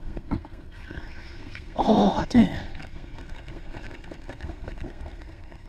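Baitcasting rod and reel in use: a whir of line and spool in the middle, then rapid, evenly spaced ticking as the reel is cranked on the retrieve.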